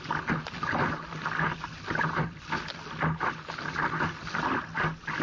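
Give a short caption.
Choppy river water splashing and slapping against a kayak's bow in irregular surges, with wind buffeting the microphone.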